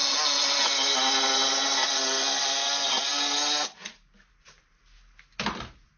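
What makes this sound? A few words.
jigsaw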